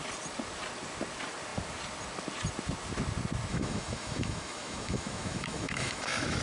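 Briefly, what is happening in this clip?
Hoofbeats of a barefoot half-Appaloosa, half-Thoroughbred mare cantering on a dirt arena.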